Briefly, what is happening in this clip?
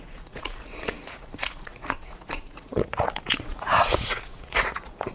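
Close-miked biting and chewing of crusty baked bread, a steady run of crunches and mouth sounds.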